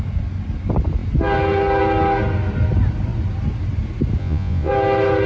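Distant CSX freight locomotive's air horn sounding two long chord blasts, about a second each and a few seconds apart: the opening of a grade-crossing signal. A low rumble runs underneath.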